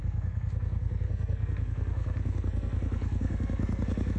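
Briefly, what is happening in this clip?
Polaris RZR side-by-side engine idling, a steady low rumble with no change in pace.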